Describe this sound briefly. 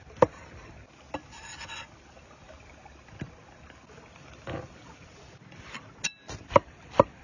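A cleaver chopping green chillies on a wooden cutting board: sharp knocks.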